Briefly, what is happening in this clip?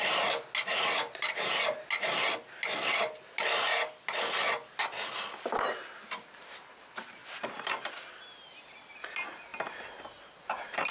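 Hand file stroking across the steel of a tomahawk head, made from an old horseshoe rasp and clamped in a vise, while the blade's profile and edge are shaped before heat treating.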